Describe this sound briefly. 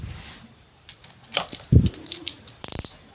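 A run of sharp clicks and light knocks from hand tools and a drill's power cord being handled, with pliers set down on the floor.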